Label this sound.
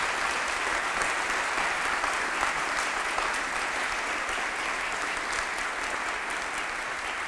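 applause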